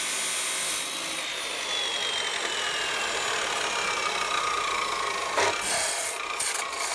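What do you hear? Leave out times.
Metal clicks and knocks as a rusty steel sword blade is clamped in the vise of an abrasive cut-off saw.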